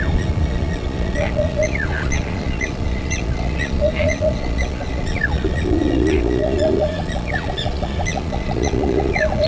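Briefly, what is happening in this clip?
Natural chorus of wild animal calls: scattered short high chirps and repeated short paired lower calls.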